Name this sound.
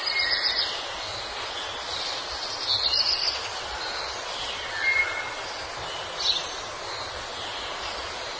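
animal chirps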